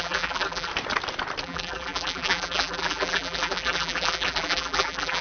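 A crowd applauding: a steady, dense patter of many hands clapping.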